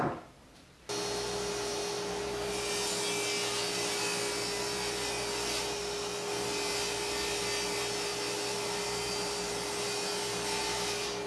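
A single knock, then a table saw switches on and runs with a steady hum while its blade rips through half-inch Baltic birch plywood; the cutting noise comes in about two and a half seconds in and eases off shortly before the end as the cut finishes.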